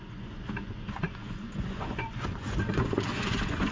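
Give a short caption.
Cardboard boxes and loose junk being pushed and rummaged inside a metal dumpster: rustling and sliding cardboard with scattered knocks and clunks, and a steady low hum underneath.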